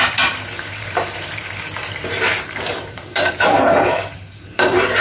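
Metal spatula stirring and scraping through a thin poppy-seed and yogurt gravy in a frying pan, just after water has been added: a few light clicks, then two longer scraping strokes in the second half.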